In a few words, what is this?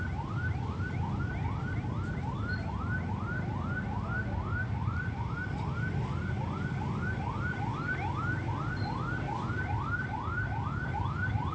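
siren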